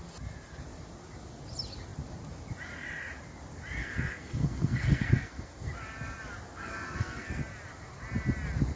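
Crow cawing: a series of about six harsh caws, roughly one a second, starting about two and a half seconds in. Under it runs a low, uneven rumble that swells around four and a half seconds in and again near the end.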